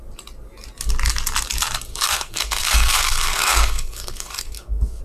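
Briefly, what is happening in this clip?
Foil wrapper of a Panini Prizm basketball card pack being torn open and crinkled by hand.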